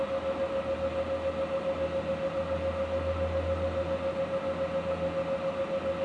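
Chevalier FM-4VKH 3 HP variable-speed vertical milling machine running: a steady whine over a low hum, with a fast, even pulsing in level.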